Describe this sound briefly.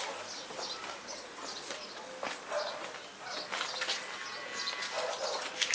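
Birds calling.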